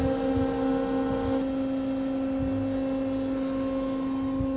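Steady electrical hum of a ship's deck crane running, heard inside its operator cab, with scattered faint low knocks. One higher tone in the hum drops out about one and a half seconds in.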